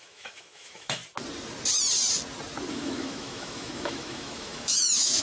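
A caterpillar being handled gives two short, high squeaks, about half a second each: one a little before halfway and one near the end.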